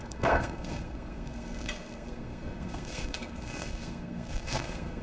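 Whole boiled potatoes set one by one into the cups of a metal muffin tin: a few separate soft knocks, the loudest about half a second in and another strong one near the end.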